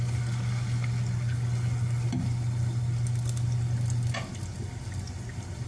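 Biscuit-dough fried pie frying in a small pan of hot oil: a soft, steady bubbling sizzle. Under it a low hum from the glass-top electric stove cuts off with a click about four and a half seconds in, as the radiant burner cycles off.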